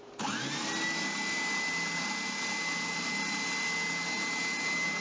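Oscillating spindle sander and the shop vacuum on its dust hose switching on about half a second in, the vacuum's whine climbing quickly to a steady high pitch, then both running steadily.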